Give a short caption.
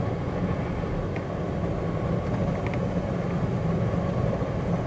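Four-wheel-drive vehicle driving along a sand beach, heard from inside the cabin: a steady engine drone with tyre and road noise.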